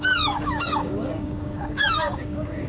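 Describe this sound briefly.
Gulls calling: a dozen or so short, repeated calls, each sliding down in pitch, with a steady low hum underneath.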